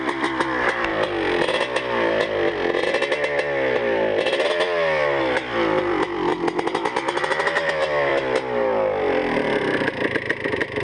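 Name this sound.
trike engine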